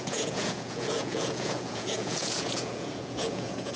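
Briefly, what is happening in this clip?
Pencil drawing on paper: many quick, irregular scratching strokes as lines are sketched in.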